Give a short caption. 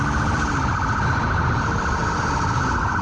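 Police motorcycle siren sounding continuously with a quick warble, while the motorcycle's engine revs up and down beneath it.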